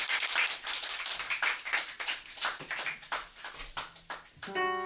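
Small audience applauding, the clapping thinning out and fading away. Near the end an instrument starts a held chord.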